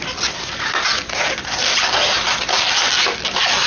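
Latex twisting balloons handled and rubbed by hand, an irregular run of rustling, crackling and rubbing sounds.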